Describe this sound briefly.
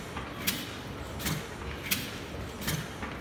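Cross-compound mill steam engine speeding up.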